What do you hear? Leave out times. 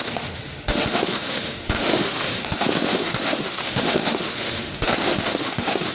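A line of AR-15-style carbines firing from prone, several shooters at once.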